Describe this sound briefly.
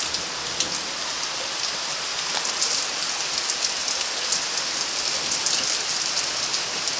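Steady heavy rain falling, an even hiss with many small drop hits close to the microphone; no thunder.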